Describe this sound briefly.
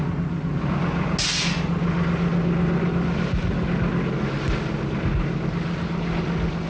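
Outdoor shoreline sound: wind buffeting the microphone and water washing at the edge.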